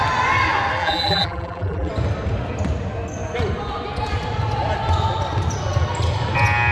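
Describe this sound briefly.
A basketball dribbled on a hardwood gym floor among spectators' shouts and chatter.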